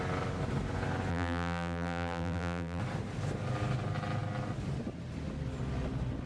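Jeepney running along the road, heard from inside the passenger cabin: a steady engine drone with wind rushing through the open windows, and rattling from about five seconds in.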